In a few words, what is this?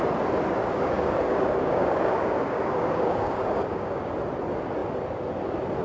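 ambient noise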